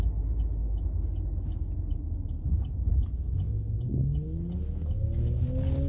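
Car engine and road rumble heard from inside the cabin while driving, with a faint regular ticking. Over the last two seconds the engine's pitch rises steadily as the car accelerates.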